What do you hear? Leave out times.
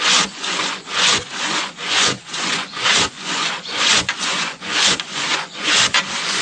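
Long coarse-toothed handsaw crosscutting a peeled log by hand.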